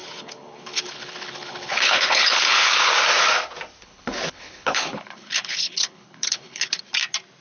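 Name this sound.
sharpening stone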